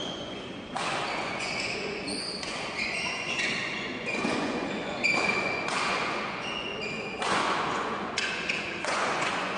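A badminton rally: players' court shoes squeaking sharply on the hall floor many times, with racket strikes on the shuttlecock and footfalls.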